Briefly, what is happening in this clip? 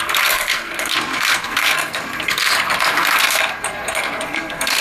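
Marbles rolling and clattering down a plastic marble-run track: a quick, uneven run of clicks and rattles as they drop from piece to piece.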